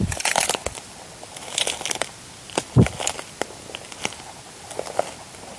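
Footsteps through tall grass and dry stems: irregular crunching and crackling of stalks underfoot, with a heavier thump about three seconds in.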